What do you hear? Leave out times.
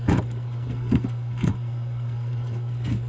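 Hand work on a wooden face frame: a string of sharp clicks and knocks as a bar clamp is set and the wooden pieces and loose screws are handled.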